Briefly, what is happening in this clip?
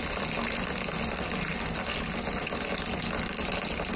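Boiling water poured in a faint, steady trickle from an enamel kettle into a frying pan around raw meat patties.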